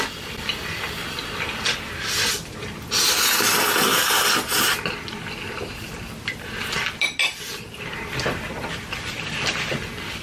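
Eating sounds: spicy ramen noodles slurped off a spoon, with chopsticks and spoon clinking against the dishes. There is a long slurp about three and a half seconds in and two sharp clinks a few seconds later.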